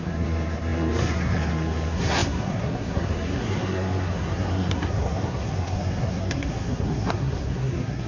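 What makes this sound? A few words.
road traffic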